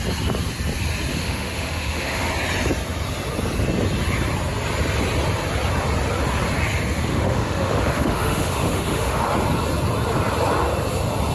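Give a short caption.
Strong wind buffeting the microphone, with the engine noise of a business jet moving along the runway mixed in.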